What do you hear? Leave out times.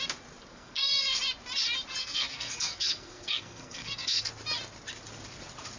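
A flock of zebra finches calling: many short, nasal beeping calls overlapping in busy bursts, with brief lulls.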